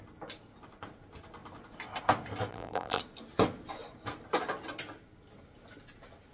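Handling noise as wires and white plastic bulb-socket fittings are worked on a tanning bed's sheet-metal lamp panel: scattered sharp clicks and knocks with rubbing, busiest through the middle and loudest about three seconds in.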